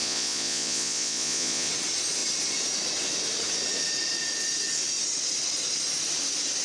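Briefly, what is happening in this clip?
Covered hoppers and boxcars of a manifest freight train rolling past: steel wheels on rail making a loud, steady hissing rush.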